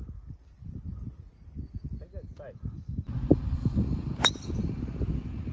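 A golf driver striking a ball off the tee: one sharp crack about four seconds in, over a low background rumble.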